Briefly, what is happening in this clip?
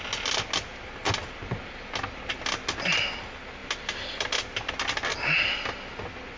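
Cliq Tuning short shifter being worked by hand while it is mocked up in a BMW E30's centre console: clusters of mechanical clicks and clacks.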